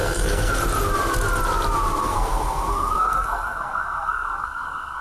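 Emergency vehicle siren in the distance, first a slow falling and rising wail, then a fast warbling yelp about halfway through, over a low city rumble, the whole fading out.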